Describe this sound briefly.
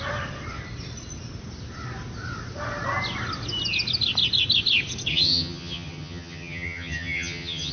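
Several songbirds singing and calling, with repeated rapid trills and chirps.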